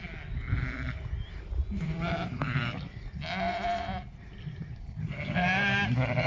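Zwartbles sheep bleating repeatedly as the flock hurries after a feed bucket, several calls of about a second each, one after another with short gaps.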